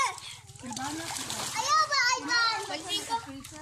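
Children squealing and calling out, with water splashing. The loudest high-pitched squeals come at the very start and again about two seconds in.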